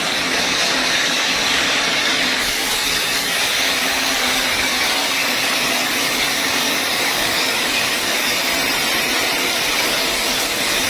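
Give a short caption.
Band sawmill blade running steadily as it rips lengthwise through a teak beam: a constant hiss-like cutting noise.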